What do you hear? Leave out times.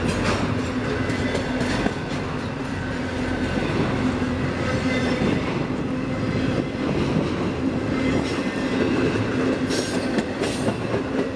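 Intermodal freight cars of a stack train rolling past close by: a steady rumble of steel wheels on the rails, with a low hum and irregular clicks and clacks over the rail joints.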